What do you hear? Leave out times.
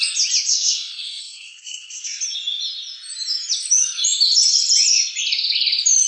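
A dense chorus of birds chirping and trilling, many short calls overlapping, rising and falling in loudness, with nothing low-pitched beneath them.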